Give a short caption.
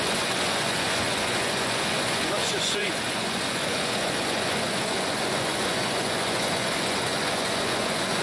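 Land Rover Discovery 3's 2.7-litre V6 diesel engine idling steadily, just after being jump-started from a completely flat battery, heard from under the open bonnet.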